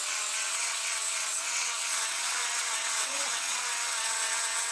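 Angle grinder with a rubber backing pad and sanding disc running at one steady pitch, its motor whine over a dense hiss as the disc sands a wooden knife handle and its metal ferrule.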